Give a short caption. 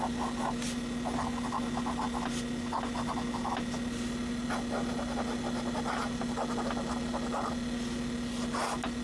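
A vintage Sheaffer Fineline fountain pen's medium nib scratching across paper in short, irregular strokes as words are handwritten. A steady low hum runs underneath.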